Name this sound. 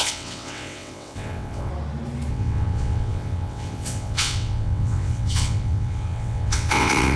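water tap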